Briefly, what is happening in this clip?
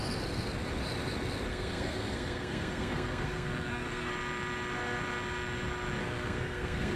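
EPP foam FPV model plane in flight, heard from its onboard camera: the motor and propeller whine steadily under a rush of wind noise, the higher part of the sound swelling and easing a few times.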